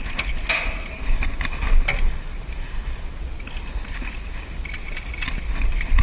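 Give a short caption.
Wind rumbling on the camera microphone, with scattered knocks and pops and faint distant voices.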